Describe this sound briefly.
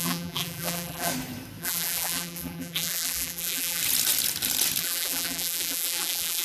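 Plastic packaging crinkling and rustling as hands unwrap and handle an LED string light.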